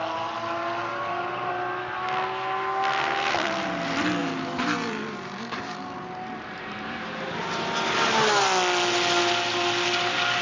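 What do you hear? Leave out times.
Porsche 992 GT3 R race car's naturally aspirated 4.2-litre flat-six accelerating through the gears, its pitch climbing and resetting at each upshift, with occasional sharp cracks.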